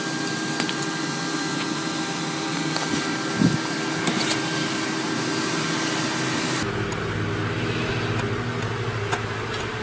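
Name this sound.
otter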